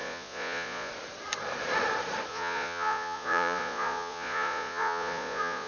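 Young scent hounds giving tongue on a raised hare's trail: a string of repeated, drawn-out baying yelps, several a second. A single sharp click comes about one and a half seconds in.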